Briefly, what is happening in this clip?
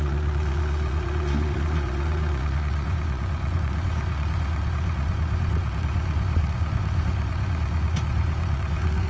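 1989 Case 580K backhoe's four-cylinder diesel engine running steadily while its loader and stabilizer hydraulics are worked.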